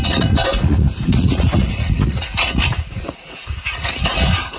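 Shovels scraping and digging into loose dirt, in irregular strokes.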